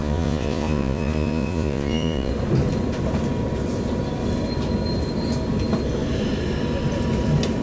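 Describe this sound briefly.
JR West 117 series electric train running, heard from inside the car: a steady rumble of wheels on rail with some clatter.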